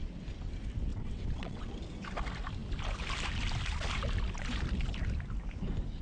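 Wind buffeting the microphone, with a hooked largemouth bass splashing at the surface beside the kayak from about two to five seconds in.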